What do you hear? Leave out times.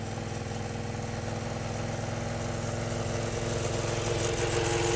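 Ducati 749R's L-twin engine breathing through a Termignoni full exhaust, running at low revs with a steady deep beat.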